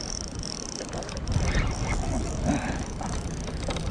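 Spinning reel being cranked, its gears turning with a fine steady whirr and small clicks.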